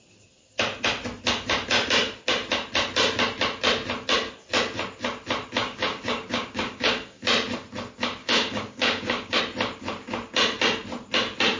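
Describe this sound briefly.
Kitchen knife chopping carrot on a wooden cutting board.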